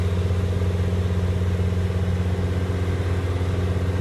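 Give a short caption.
Jabiru 170 light aircraft's four-cylinder air-cooled engine and propeller droning steadily in cruise, heard inside the cockpit as a loud, even low hum.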